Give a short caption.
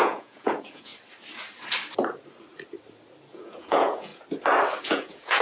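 Plastic ball-pit balls knocking and bumping as kittens bat and chase them: a string of short, separate hollow knocks.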